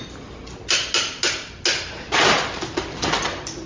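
Sharp, irregular clicks and clacks from a folding exercise bike being ridden and handled: four close together about a second in, then a short rattle and a few lighter clicks.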